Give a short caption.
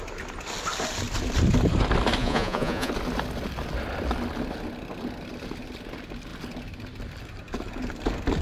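Giant Trance 29 full-suspension mountain bike riding down a rocky trail covered in dry leaves: tyres crunching through the leaves and over rocks, with many short knocks and rattles from the bike over bumps.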